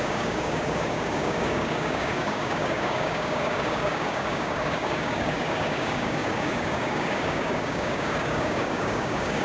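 Steady loud din of ore-processing machinery running: rows of froth flotation cells with their motor-driven agitators, and a grinding mill, making one even, unbroken noise with a faint steady hum through it.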